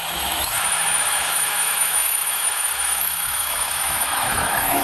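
DeWalt cordless drill running under load with a small twist bit, boring a pilot hole through a car bonnet panel. A steady high whine joins about a second in, and the drill stops abruptly as the bit breaks through.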